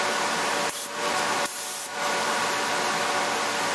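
Air-fed gravity-cup spray gun hissing as it sprays clear coat, broken by two brief pauses in the first half as the trigger is let off.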